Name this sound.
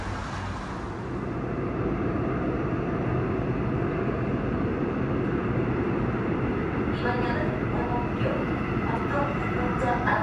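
subway train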